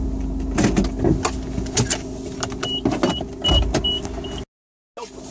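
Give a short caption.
Car heard from inside the cabin while driving: a steady low rumble and hum with irregular knocks and rattles, which the driver puts down to a worn rear wheel bearing.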